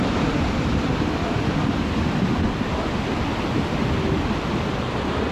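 Steady rushing wind buffeting the microphone, strongest and most gusty in the low end.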